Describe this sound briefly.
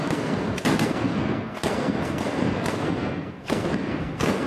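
B509 Mascleta firework going off in a rapid string of loud bangs and crackling.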